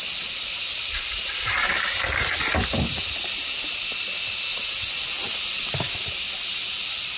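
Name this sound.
insects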